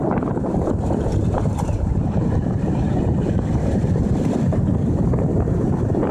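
Steady wind rumble on the microphone mixed with the running and road noise of a pickup truck driving on a dirt road.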